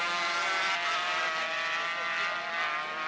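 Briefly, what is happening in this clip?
Two-stroke 500cc Grand Prix racing motorcycles running at high revs as several pass close together.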